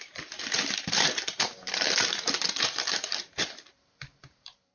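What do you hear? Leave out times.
A glass carafe set down with a short clink.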